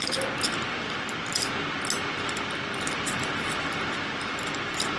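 Crumpled aluminium foil being handled and pulled off a fingertip: a few faint, scattered crinkles and sharp little ticks over a low hiss.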